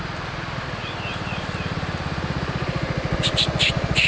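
Yamaha XMAX 250 scooter's single-cylinder engine running with an even low pulse, growing louder as it rides up and closes in. A few short high clicks come about three and a half seconds in, and a short high squeal falls in pitch near the end.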